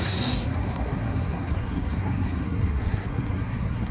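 A small McDonald's dipping-sauce container being torn and peeled open by hand: a short tearing hiss about half a second long at the start, then faint crinkling and ticks. A low steady rumble lies underneath throughout.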